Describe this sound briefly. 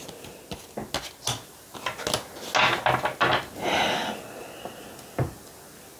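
Tarot cards being handled and dealt onto a tabletop.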